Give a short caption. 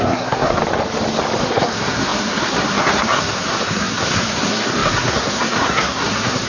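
Motorboat under way at speed on open sea: a steady engine drone under the rush of water and wind on the microphone, with a few thumps.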